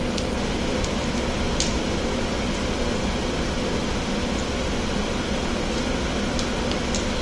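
Steady mechanical hum with an even noise underneath, with a few faint light ticks scattered through it.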